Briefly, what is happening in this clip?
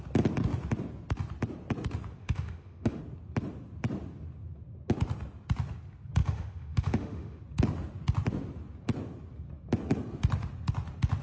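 Fireworks going off.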